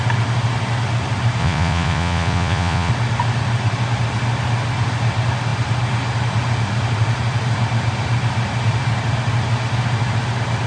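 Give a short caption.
Stir-fried rice cakes, meat and cabbage sizzling in a stainless frying pan on an electric coil stove, over a steady low hum.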